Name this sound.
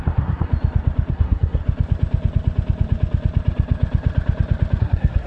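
motorcycle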